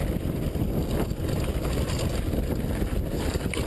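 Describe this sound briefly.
Downhill mountain bike rolling fast over loose gravel and rock, with a steady rumble of tyres and wind buffeting the microphone, and many quick rattles and knocks from the bike over bumps.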